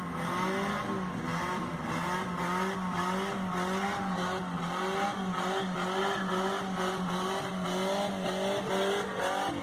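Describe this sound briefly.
A race car's engine revving up and down again and again as it slides in circles on loose dirt, over the steady hiss of its tyres skidding.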